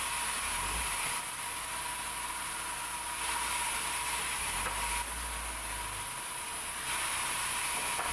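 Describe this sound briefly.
Large vertical band saw running steadily with a constant whine, its blade cutting planks of red durian wood.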